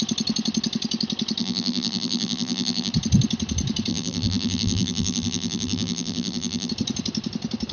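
Hand tractor's single-cylinder diesel engine running under load with a rapid, even chugging as it drags a levelling board through the paddy mud. A few low thumps come about three and a half to four and a half seconds in.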